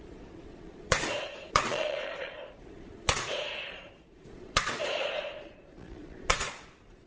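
Toy gun firing five sharp shots, spaced a second or more apart, each followed by a short hissing rattle.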